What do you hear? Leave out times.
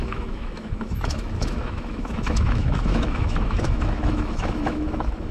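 Mountain bike descending a steep trail over roots and rocks: tyres rolling on dirt and a constant clatter of knocks and rattles from the bike over the bumps, getting louder and softer with the terrain.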